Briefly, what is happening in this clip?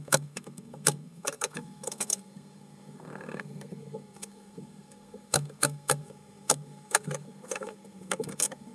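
Workshop handling sounds.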